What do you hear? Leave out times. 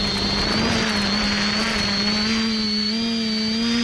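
X550AIOP multirotor's electric motors and propellers buzzing steadily, heard from the camera on the craft, the pitch wavering slightly as the throttle changes.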